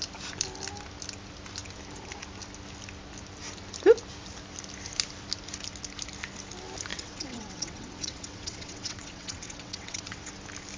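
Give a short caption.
Weaning-age Staffordshire bull terrier puppies eating wet food from a plate: a steady patter of small wet smacking and lapping clicks. A few faint squeaks come from the puppies.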